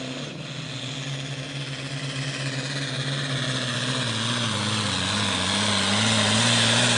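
Diesel engine of a pulling tractor at full throttle, dragging a weight-transfer sled. Its steady note grows louder as it comes nearer and wavers in pitch in the second half. The sound cuts off suddenly near the end.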